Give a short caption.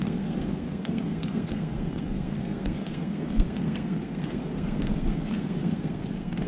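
Light rain pattering on leaves and leaf litter, a fine crackle of scattered drops over a soft steady hiss.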